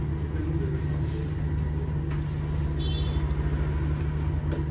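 Steady low hum with a few light clinks of a steel spoon against small steel serving bowls.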